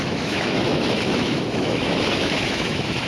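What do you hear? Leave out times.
Water rushing and splashing at the bow of a Stewart 34 sailing yacht under way, with gusts of wind buffeting the microphone; the rush swells and eases slightly as the bow works through the waves.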